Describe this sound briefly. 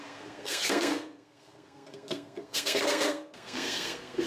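Cordless drill-driver driving wood screws into pine.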